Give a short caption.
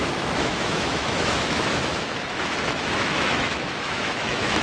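Heavy wind rushing over the microphone of a scooter riding at speed.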